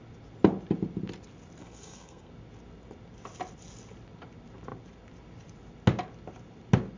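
Dull knocks and taps of shells, coral and stones being handled, set down and pressed into a soft clay slab on a cloth-covered work table, with a couple of faint scrapes between them. There is a cluster of knocks about half a second in, then three more single knocks near the end.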